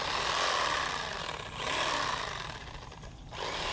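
Corded electric fillet knife buzzing as it cuts the belly meat from a catfish. It runs in spells and drops out briefly about three seconds in.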